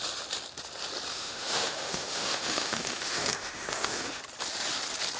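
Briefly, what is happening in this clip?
Pink plastic packing wrap crinkling and the cardboard box's flaps rustling as hands dig through a shipping box, a continuous crackle of small clicks.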